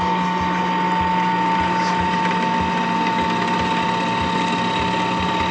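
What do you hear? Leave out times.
Drill press running steadily with a constant high motor whine as its twist bit bores through a pine strip.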